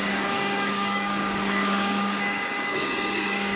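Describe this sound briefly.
Sanitaire upright vacuum cleaner running on carpet: a steady motor whine over rushing air, with an uneven low rumble as the vacuum is pushed over the carpet.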